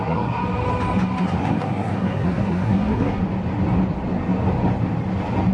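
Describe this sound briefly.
Sapporo streetcar 240-series tram running, heard from inside the car: a steady low hum over the rumble of wheels on rail.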